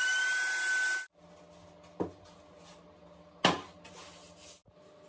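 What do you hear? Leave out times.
Router table trimming the edge of an MDF speaker box, with a shop vacuum nozzle held at the bit.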